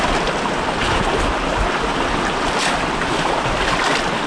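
Shallow mountain stream running over stones: a steady rush of water, with a few light splashes.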